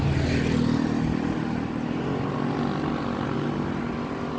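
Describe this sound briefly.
Street traffic.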